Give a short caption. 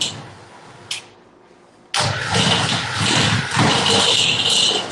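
Electric hand mixer working oat-cookie dough in a bowl, run in several stretches with short pauses between them.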